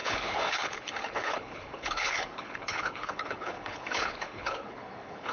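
Crumpled aluminium foil crinkling while a wire cooking rack and a metal spatula scrape and clink beneath a rack of ribs, in irregular rustles and sharp clicks.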